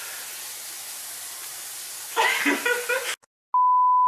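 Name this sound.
test tone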